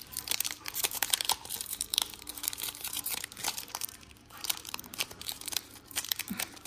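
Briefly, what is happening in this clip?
Foil wrapper of an NBA Hoops trading-card pack crinkling and crackling as fingers work it open.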